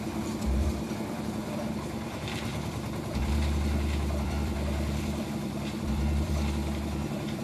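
Kirloskar 10 HP air-cooled diesel engine running steadily, powering a concrete mixer as its drum tips and discharges wet concrete into the lift bucket. A deeper rumble swells in three stretches, the longest about three seconds in.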